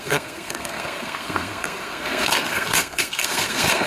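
Scattered knocks, clicks and scrapes of footsteps and handling as people move through an abandoned house, a few per second, with the two loudest knocks about half a second apart near the middle.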